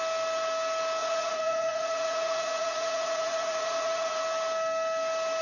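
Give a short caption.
High-speed CNC milling spindle running a 1 mm DATRON double-flute end mill as it engraves metal: a steady high whine of several constant tones over a hiss. The hiss dips briefly a few times.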